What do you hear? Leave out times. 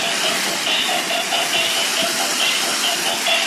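Battery-powered RC stunt car's electric motors and roller wheels whirring over a tile floor: a steady hiss with a whine that wavers in pitch as the car speeds up and turns.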